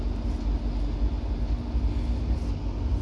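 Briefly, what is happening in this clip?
Steady low rumble of a passenger train running on the rails, heard from inside the carriage.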